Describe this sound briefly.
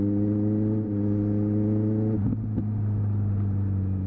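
Kawasaki Z1000's inline-four engine through a 4-into-1 Yoshimura carbon exhaust, running under way: a steady note that climbs slowly and steps down several times.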